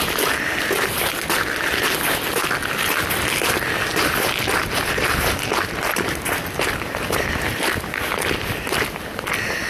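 Footsteps on a wet shingle and sand shore at a steady walking pace, about two steps a second.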